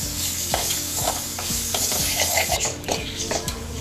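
A metal spoon scraping and stirring grated coconut mixed with country sugar and jaggery in a steel pan, in quick repeated strokes.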